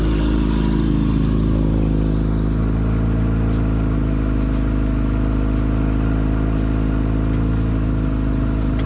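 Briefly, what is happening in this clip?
Chevrolet C8 Corvette Z06's flat-plane-crank 5.5-litre V8 running steadily.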